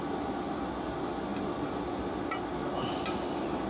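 Steady fan-like hum of workshop background noise, with two light metal clicks about two and a half and three seconds in as a small steel lug is set against a steel bar on a steel bench.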